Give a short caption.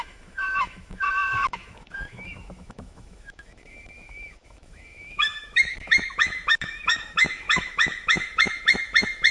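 White-tailed eagle calling at the nest: a few short yelps.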